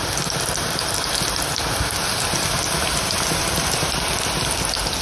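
Minced-meat kebab patties shallow-frying in oil in a pan over medium heat: a steady sizzle with scattered small pops and crackles.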